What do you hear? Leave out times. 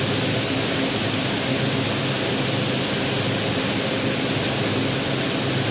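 Gravel pouring steadily through a barge's unloading chute, a continuous rushing hiss, over a steady hum of machinery.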